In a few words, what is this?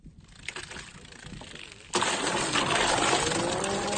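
motor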